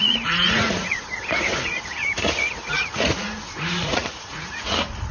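Metal shovel scraping and striking packed dirt about once a second, pushing spent distillers' grains across the ground. Chirping bird calls and short low waterfowl calls are heard between the strokes.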